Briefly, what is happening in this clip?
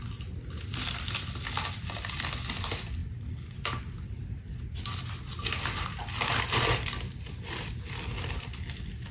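Taped layers of a homemade UHMWPE and aluminium armour plate being peeled apart by gloved hands: uneven tearing and crinkling of tape and torn plastic sheet.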